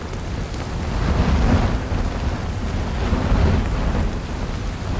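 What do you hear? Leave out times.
Lava fountaining from an erupting volcanic vent.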